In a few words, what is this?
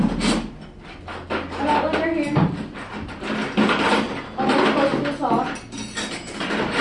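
parts bin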